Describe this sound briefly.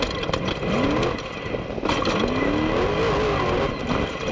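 Class 1 desert race car's engine heard from inside the cockpit at speed under a steady loud din, its pitch rising and falling repeatedly as the throttle is worked.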